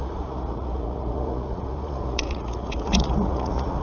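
Steady low rumble with a quick run of small sharp metallic clicks and clinks from about two and a half to three and a half seconds in, as a fishing magnet on its rope is handled at the water's edge.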